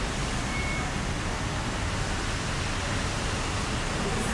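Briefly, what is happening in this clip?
Steady traffic din, an even rushing noise with no distinct events.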